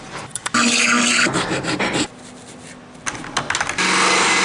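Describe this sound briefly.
A quick succession of clarinet-workshop sounds, each cut short: metal clicks and clinks of small clarinet keys, two brief steady ringing tones, and bursts of rubbing or tool noise.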